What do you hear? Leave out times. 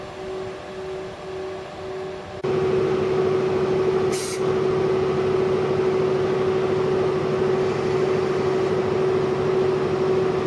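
JNR EF81 electric locomotive standing at a platform with its cooling blowers running: a steady hum with a held whine.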